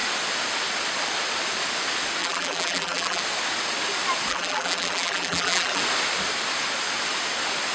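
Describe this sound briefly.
Small waterfall pouring over a rock ledge onto boulders: a steady rush of falling, splashing water.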